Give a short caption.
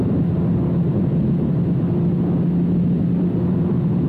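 2006 Suzuki GSX-R1000's inline-four engine through a full carbon/titanium Yoshimura exhaust, running at a steady speed with an even, constant note.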